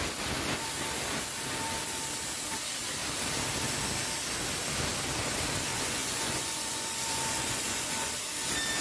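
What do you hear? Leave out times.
CNC engraving spindle running with a steady whine while a fine bit carves a metal die, under a loud hiss from a copper nozzle blowing onto the cut.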